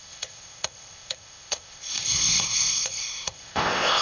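Clock-like ticking, a little over two ticks a second, joined about halfway through by a sustained ringing, chime-like tone. Near the end it cuts off abruptly into room noise.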